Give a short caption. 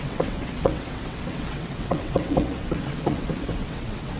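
Dry-erase marker writing on a whiteboard: light taps and short squeaky strokes as letters and lines are drawn.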